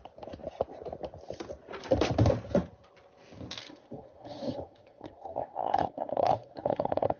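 Handling noise at a workbench: scattered clicks, taps and light knocks, a louder cluster about two seconds in, and a fast, even run of clicks near the end.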